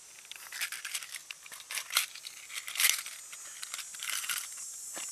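Small aluminium screw-top tins of a VSSL container being handled: irregular light metallic clicks, scrapes and rustling, with a sharper knock about three seconds in.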